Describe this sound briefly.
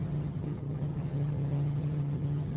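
Tow boat's engine running steadily under way.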